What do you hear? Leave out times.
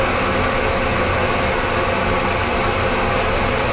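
Builder-grade bathroom ceiling exhaust fan running steadily: an even rush of air with a low motor hum, loud for a bath fan.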